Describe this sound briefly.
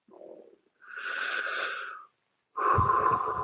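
A man taking a deep breath in, audible on the microphone.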